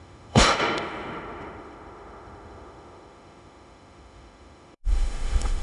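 A single shot from an 1842 Springfield .69-calibre smoothbore percussion musket, fired about half a second in: one sharp report followed by an echo through the woods that dies away over about two seconds.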